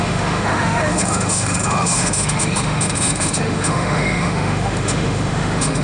The Street, South Stoke, UK - The sweetest little coffee-making van
This is the sound of the loveliest little coffee van with generator, parked up on The Street serving delicious fresh ground coffees to the weary listeners who had been up recording sounds since 8am.